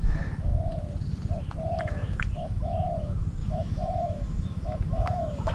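A bird calling faintly in the background: a short note followed by a longer one, repeated about every second, with a few faint clicks in between.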